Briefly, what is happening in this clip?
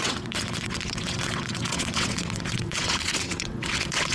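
Clear plastic packaging bags crinkling as hands rummage among them and handle a bagged acrylic charm.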